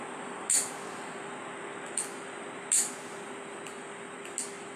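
Four short, sharp clicks spaced irregularly over a steady background hiss with a faint steady hum.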